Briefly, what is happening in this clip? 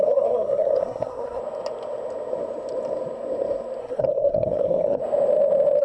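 Muffled underwater sound picked up by a submerged camera.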